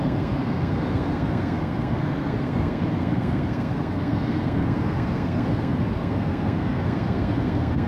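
Large car ferry under way close by: a steady low rumble of its engines and the rush of its wash, with a brief tick near the end.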